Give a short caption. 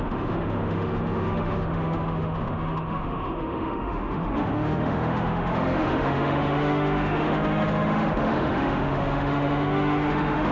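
Chevrolet Camaro SS V8 engine under hard acceleration, heard from inside the cabin.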